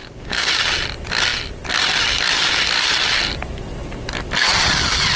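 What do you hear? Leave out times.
Electric drill motor running in bursts with nothing in the chuck.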